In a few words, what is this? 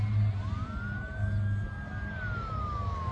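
siren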